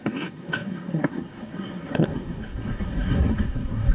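Scattered knocks and footsteps picked up by a jostled, body-worn action camera. A sharper knock about halfway through, after which a low rumble of handling noise on the microphone builds to the end.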